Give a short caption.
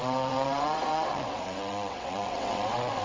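Large stationary band sawmill running and sawing through a log: a loud, steady buzzing drone whose pitch rises and falls over and over.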